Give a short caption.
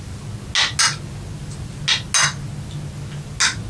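A metal spoon clinking and scraping against a plate of cream fruit chaat while eating from it: about eight short, sharp clinks at irregular intervals, some in quick pairs.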